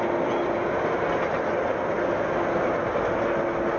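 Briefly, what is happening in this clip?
Small diesel switcher locomotive running past close by with a passenger coach, its engine and steel wheels on the rails making a loud, steady sound.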